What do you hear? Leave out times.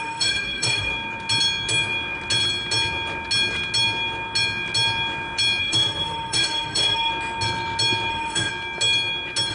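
Classic electromechanical bell of an AŽD 71 level-crossing signal. It starts abruptly and rings with rapid, even strokes, warning that a train is approaching.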